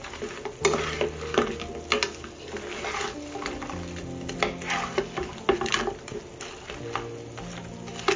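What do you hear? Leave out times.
Wooden spatula and wooden fork scraping and clacking in a nonstick frying pan as fried chicken wings are tossed in a thick sauce, with many quick clicks and the sauce sizzling underneath.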